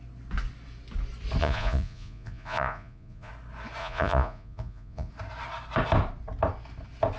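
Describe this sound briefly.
Kitchen knife cutting a turnip into cubes on a wooden cutting board: irregular knocks of the blade hitting the board, mixed with short sawing strokes through the root.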